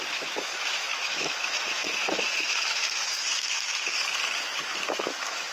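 Wind rushing over the camera's microphone: a steady hiss with a few short, irregular buffets.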